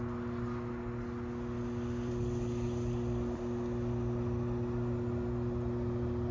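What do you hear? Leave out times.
Electric potter's wheel running, its motor giving a steady pitched hum while a clay pot is thrown on it.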